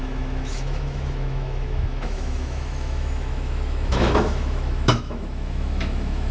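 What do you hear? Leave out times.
Heavy-duty diesel truck engine running steadily.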